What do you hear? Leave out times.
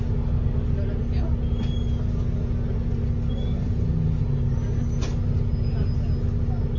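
Cabin noise inside a New Routemaster hybrid double-decker bus on the move: a steady drivetrain hum with a constant tone over a low rumble, and faint passenger voices.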